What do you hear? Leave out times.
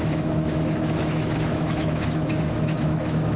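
Scania L94UB city bus running at a steady engine speed, heard from inside the passenger cabin: an even, unchanging hum over a noisy background.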